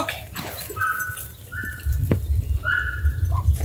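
A sharp spoken "okay", then three short, high, thin whines from an excited German shorthaired pointer, over a low rumble of wind on the microphone.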